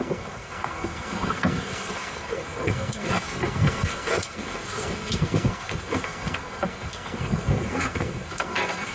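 A boat's engine drones steadily, with scattered knocks and thumps throughout.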